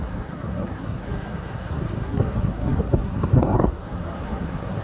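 Wind buffeting the microphone: a steady low rumble with a few short, faint sounds in the middle.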